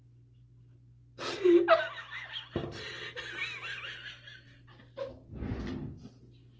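A woman laughing hard, breaking out loudly about a second in and going on in gasping, breathy bursts.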